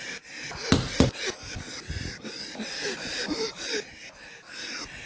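A man's rapid, breathy gasps and pants, chopped into many short stuttering snippets with brief fragments of voice between them, edited to sound like an asthma attack.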